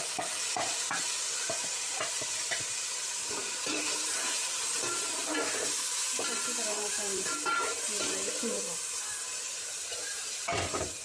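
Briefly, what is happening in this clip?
Tomatoes, green chillies and spices sizzling in hot oil and fried onions in a metal pot, stirred with a slotted metal spatula that scrapes and clicks against the pot.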